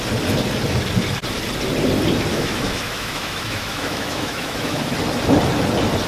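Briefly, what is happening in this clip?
Steady rain hitting a window pane.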